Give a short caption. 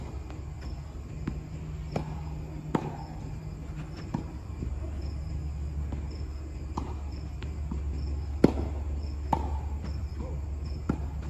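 Tennis rally.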